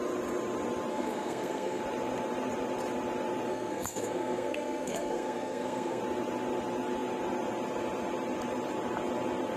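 A steady hum made of several faint tones, with one sharp click a little under four seconds in and a fainter tick about a second later.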